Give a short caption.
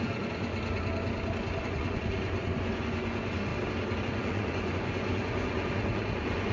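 Ultrasonic satin-ribbon label cutting machine running, feeding and cutting ribbon into care labels that drop onto its conveyor belt: a steady mechanical running noise.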